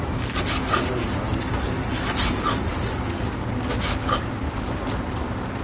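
Knife cutting lamb fat into small pieces on a wooden cutting board: a handful of short, sharp taps of the blade on the board over a steady low hum.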